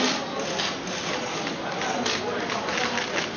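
Indistinct voices in the room, with several short sharp clicks scattered through.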